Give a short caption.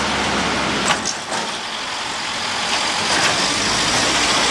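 Heavy diesel earthmoving machines running: a loud, steady engine drone under a dense mechanical noise.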